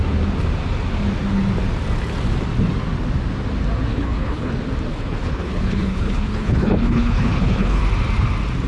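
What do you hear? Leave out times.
City street ambience: passing road traffic making a steady low rumble.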